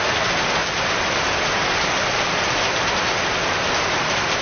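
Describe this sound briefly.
Heavy rain pouring onto paving and foliage, a steady hiss of falling water.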